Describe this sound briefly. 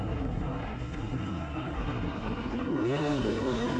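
Yamaha YZ250 two-stroke motocross bike's engine being ridden hard, its revs rising and falling through the gears over a constant rushing noise.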